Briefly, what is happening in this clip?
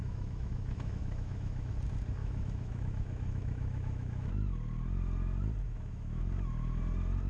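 Motorcycle engine running steadily at road speed, heard from the bike.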